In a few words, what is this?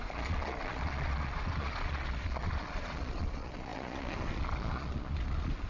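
mountain bike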